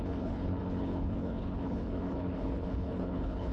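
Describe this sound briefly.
KTM 1290 Super Adventure S's V-twin engine running steadily while the motorcycle is ridden, heard from the bike-mounted camera.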